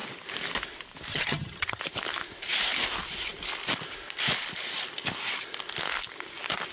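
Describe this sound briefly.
Footsteps crunching irregularly over dry, stony dirt and scrub.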